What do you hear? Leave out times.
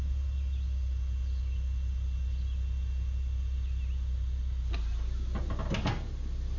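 Dump truck's diesel engine running in a steady low rumble while the truck turns and backs up on gravel, with a few short sharp clicks and hisses over it.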